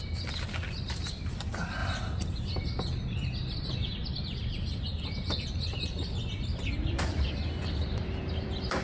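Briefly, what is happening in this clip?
Plastic push-pin retainers being pressed into the underside of a Subaru Outback's rear bumper cover, each snapping home with a sharp click.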